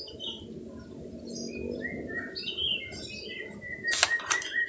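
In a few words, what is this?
birds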